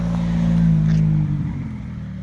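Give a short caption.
McLaren sports car's twin-turbo V8 accelerating away.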